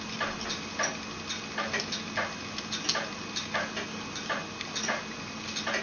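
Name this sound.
ticking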